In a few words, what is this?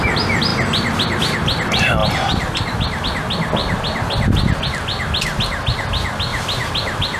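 bird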